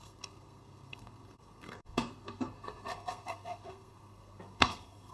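Hot water poured faintly from a kettle into a glass mug, then a metal spatula scraping and tapping on a non-stick frying pan as pancakes are turned, with one sharp knock near the end.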